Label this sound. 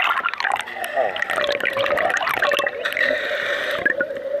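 water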